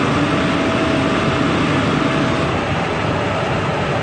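Steady in-flight cockpit noise of a Cessna aircraft in cruise: a constant drone of engine and airflow with faint steady tones. About two-thirds of the way in the noise shifts slightly and the tones fade.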